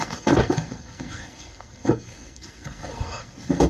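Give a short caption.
A few scattered knocks and thuds.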